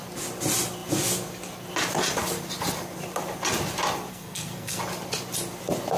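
Scattered short taps and rustles of kittens moving and playing in a wire cage with a plastic tray floor, with a louder rustling burst near the end.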